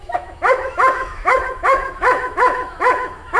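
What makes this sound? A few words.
dog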